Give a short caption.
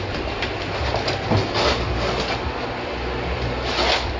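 A Chevy Volt's plastic front bumper cover being pulled off the car.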